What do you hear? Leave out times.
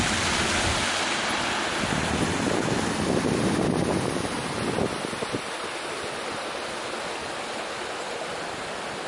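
Small rocky woodland stream rushing over stones in little cascades, a steady wash of water.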